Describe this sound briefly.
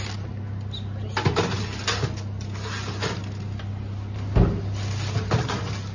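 A metal baking tray being slid in and out of an oven on its rack, with clanks and scrapes and rustling baking paper.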